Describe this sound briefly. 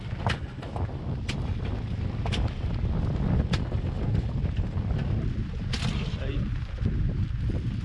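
Wind buffeting the microphone in a steady low rumble, with many short knocks and slaps scattered through it as catfish are dropped from the live well onto the boat's floor and flop about.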